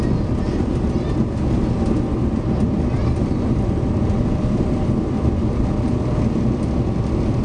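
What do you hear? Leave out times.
Steady drone of the SeaBus passenger ferry's engines and propulsion underway: a constant low rumble with several steady humming tones over it.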